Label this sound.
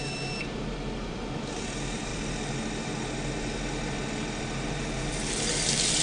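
faucet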